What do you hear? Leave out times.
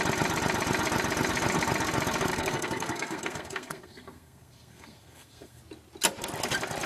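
Briggs & Stratton 4hp Quantum single-cylinder lawn mower engine running at a low idle.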